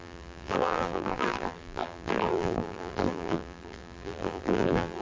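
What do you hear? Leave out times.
Plastic fenders, side shrouds and seat being handled and fitted onto a pit bike frame.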